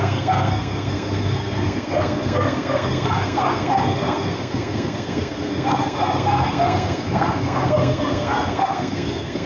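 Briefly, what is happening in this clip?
A steady low background hum.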